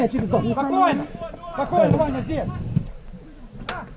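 A male football commentator speaking in short phrases in Ukrainian, then falling quiet near the end.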